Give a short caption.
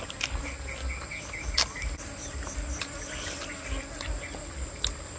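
Steady high-pitched chirring of insects in the background, with scattered short clicks and mouth sounds of someone chewing food.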